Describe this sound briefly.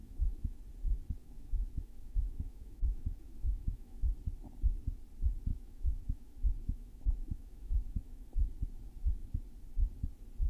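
A man's heartbeat picked up by a microphone pressed to his chest: fast, thumpy beats at about 100 a minute, in sinus rhythm.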